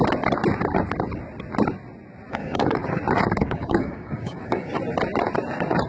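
Fireworks going off in rapid succession: a dense stream of bangs and crackles. It eases off briefly between about two and two and a half seconds in.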